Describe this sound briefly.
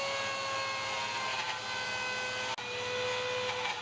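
Handheld high-speed rotary tool cutting into a wooden tabletop, with a loud, steady high-pitched whine.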